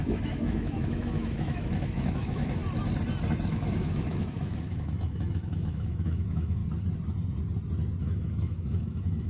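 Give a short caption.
A big-block Chevy V8 on nitrous in a 1966 Chevelle station wagon at full throttle down the drag strip.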